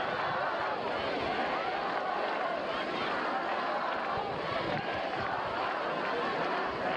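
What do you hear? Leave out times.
Large crowd of demonstrators, many voices talking and calling out at once in a dense, steady crowd noise.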